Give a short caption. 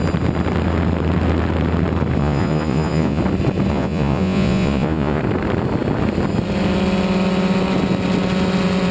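Quadcopter drone's motors and propellers buzzing, heard close up from the camera mounted on the drone.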